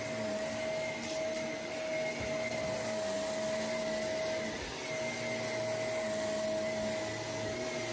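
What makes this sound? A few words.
vacuum cleaner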